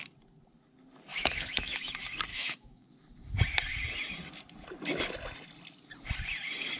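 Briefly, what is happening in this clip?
Shimano Vanford spinning reel working against a hooked redfish.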